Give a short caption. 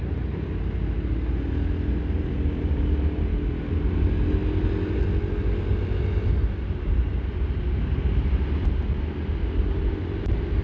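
Motor vehicle engines running on the road, heard from a moving vehicle, under a heavy, steady low rumble. An engine's pitch rises and falls in several stretches, as it revs up and eases off.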